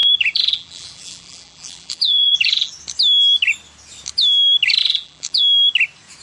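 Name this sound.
tailorbird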